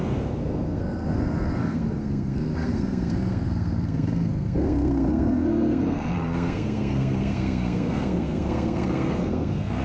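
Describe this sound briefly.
Racing engine running hard, its pitch repeatedly climbing and dropping as it accelerates and backs off.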